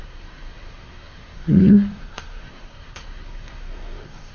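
Two sharp computer mouse clicks about a second apart, preceded by a short hum of a man's voice about one and a half seconds in.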